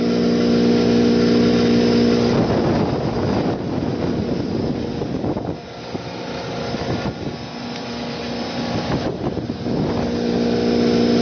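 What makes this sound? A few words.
refrigeration compressor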